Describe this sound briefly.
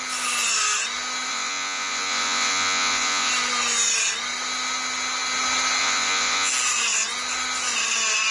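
Handheld rotary tool grinding into a coconut shell.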